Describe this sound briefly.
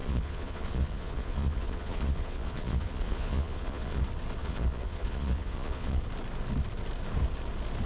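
Heavy rain drumming on a car's roof and windshield, heard from inside the cabin: a steady, loud patter with a constant run of deep thuds from big drops.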